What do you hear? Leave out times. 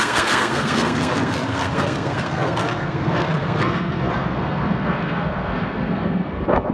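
Fighter jets' engines passing low overhead, loud, with a sweeping rise and fall in tone.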